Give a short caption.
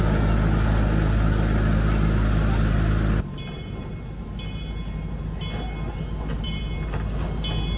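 Miniature park train.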